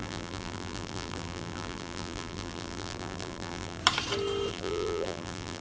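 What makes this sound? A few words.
telephone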